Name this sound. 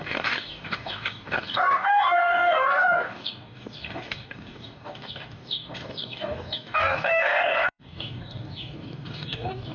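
rooster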